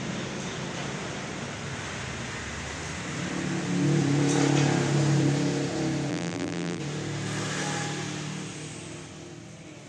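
A motor vehicle engine running steadily, swelling in level about four seconds in and fading away toward the end.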